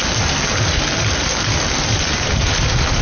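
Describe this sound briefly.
Steady rain falling on a street and rooftops.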